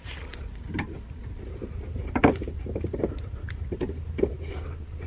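Steel frame rods being handled and pushed into plastic corner connectors: a series of irregular clicks and knocks, the loudest about two and a half seconds in, over a low steady hum.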